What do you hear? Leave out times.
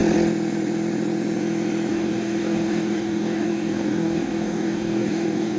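Snowmobile engine idling steadily.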